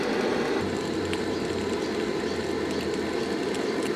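Small fire burning on the rubber tyres of a metal toy grader: a steady crackling hiss, with a low hum underneath from about a second in until about three seconds in.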